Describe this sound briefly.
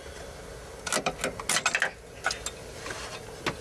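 Sharp metallic clicks and clinks of a wrench working on bolts at a car gearbox's front mount.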